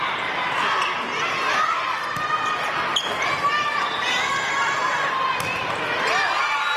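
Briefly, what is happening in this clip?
Indoor volleyball rally: the ball being struck repeatedly by players' hands and arms, with players calling out and spectators shouting and cheering, echoing in a large hall.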